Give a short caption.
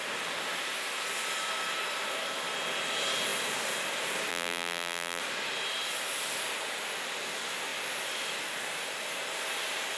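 Jet engines of taxiing airliners running at low thrust: a steady rushing noise with a faint high whine over it.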